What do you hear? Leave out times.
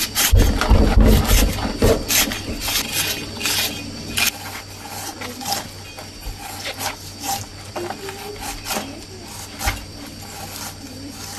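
A knife peeling a pineapple: many short scraping and cutting strokes through the tough rind.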